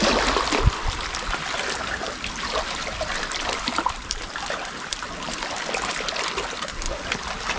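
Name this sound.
sea waves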